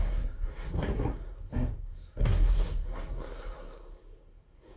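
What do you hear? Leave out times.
Handling noise of an OEX folding camping cot being turned around and tipped over: its fabric rustling and its frame knocking.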